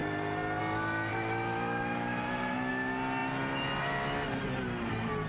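BMW Z4 GT3's V8 racing engine at full throttle, heard from inside the cockpit. The revs climb through a gear change about a second in and keep rising, then fall about four seconds in as the engine comes off the throttle, before picking up again near the end.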